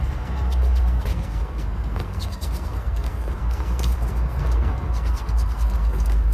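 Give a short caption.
Dogo Argentinos' claws scratching and pattering on concrete as the dogs play and jump, a scatter of short sharp clicks over a steady low rumble.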